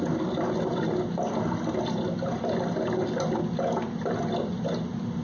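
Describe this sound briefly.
Spring water poured from a plastic pitcher into a one-gallon glass jug of dissolved honey, topping up the mead must.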